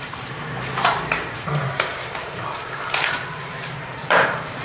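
Scattered clinks and knocks of metal bowls and hands as cooked rice is pressed into cones by hand. The loudest is a sharp knock about four seconds in.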